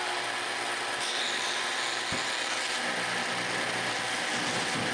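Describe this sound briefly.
Over-volted vacuum cleaner motor running flat out with a loud, steady rushing noise as it burns out.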